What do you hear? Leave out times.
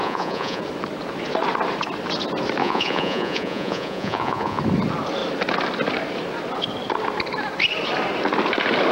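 Tennis rally on a hard court: rackets strike the ball back and forth.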